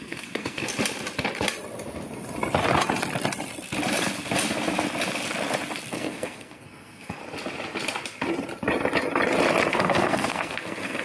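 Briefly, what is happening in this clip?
Mountain bikes riding down a rocky trail: tyres crunching and rattling over loose stones and gravel, with clattering from the bikes, swelling and fading several times.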